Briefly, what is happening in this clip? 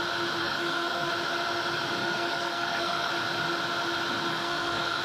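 CNC router spindles running at high speed with their bits carving a wooden door panel: a steady whine made of several held pitches over the hiss of the cutting.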